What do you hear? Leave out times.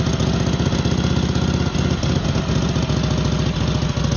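Indian Four's air-cooled inline four-cylinder engine running steadily, sounding dull.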